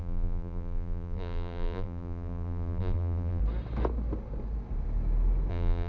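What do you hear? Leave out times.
Car engine and road rumble heard from inside the cabin as the car pulls away from a standstill and gathers speed.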